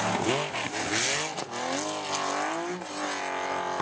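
Porsche 911 rally car's flat-six engine revving hard as the car slides out of a gravel corner and accelerates away. The pitch climbs, drops briefly at each gear change and climbs again, then settles into a steadier, wavering note.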